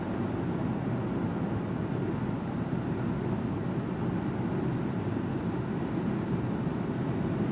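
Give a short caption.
Steady, low vehicle rumble with an even level and no distinct events.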